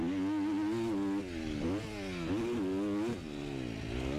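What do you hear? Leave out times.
Motocross bike engine revving up and dropping off again and again as it is ridden hard around a dirt track, throttle opening and closing many times, heard from on board the bike.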